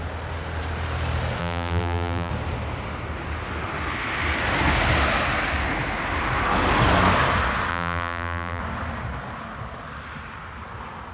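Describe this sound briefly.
Road vehicles passing close by: several go past one after another, each swelling and fading.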